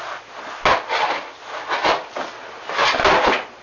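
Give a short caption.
A chimney inspection camera and its push rods knocking and scraping against the clay flue tile walls.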